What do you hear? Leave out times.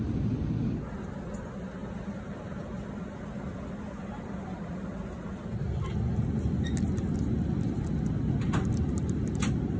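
Steady low rumble of an Airbus A380's cabin noise in flight.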